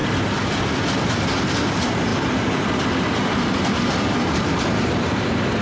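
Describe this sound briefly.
Freight wagons of a long mixed freight train rolling past close by: a steady heavy rumble with wheels clattering over the rail joints.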